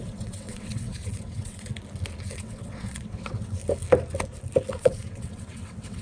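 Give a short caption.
Paper yarn crinkling and rustling faintly as it is pulled through with a crochet hook, with scattered small ticks. Single crochet stitches are being worked.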